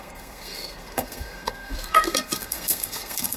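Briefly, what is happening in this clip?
Glass jar and kitchenware clinking as they are handled: scattered sharp clinks.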